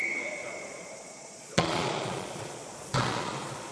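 A referee's whistle blast trailing off and stopping about one and a half seconds in, then two sharp hits of a volleyball, about a second and a half apart, each echoing in the sports hall: the serve and the return.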